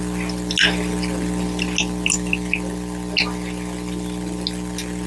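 Drinking from a plastic water bottle: a few faint clicks and crinkles of the bottle and mouth, the sharpest about half a second in, over near silence.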